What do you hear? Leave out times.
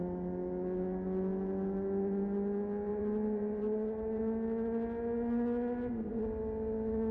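Honda CBR600RR inline-four engine with a Leo Vince aftermarket exhaust, heard on board while riding. The pitch climbs and eases gently.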